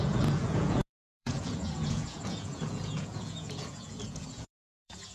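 Outdoor ambience of birds chirping and cooing over a low rumble. The sound cuts out completely twice, briefly.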